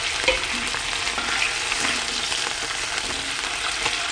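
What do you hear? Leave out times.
Cubes of skirt steak browning in hot oil in a frying pan, a steady sizzle. A few short clicks and scrapes come from the spatula and slotted spoon against the pan as the meat is turned and lifted out.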